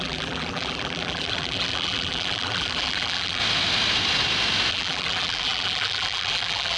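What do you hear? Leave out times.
BMW R1250 GS Adventure's boxer-twin engine running as the motorcycle rides along, its note shifting slightly a few times, under a steady rush of wind noise.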